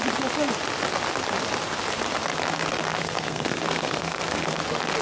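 Heavy rain pouring down, a dense steady hiss full of individual drop hits. A faint steady low hum joins about halfway through.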